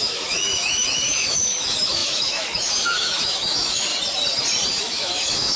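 A flock of lorikeets screeching and chattering in a dense, overlapping chorus of shrill calls, several short rising notes a second.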